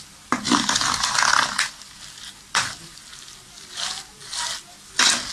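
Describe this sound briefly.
Wet grated-vegetable batter being stirred and scraped with a spoon in a stainless steel bowl: squelching, crunching strokes, with a few sharp clicks of the spoon against the metal.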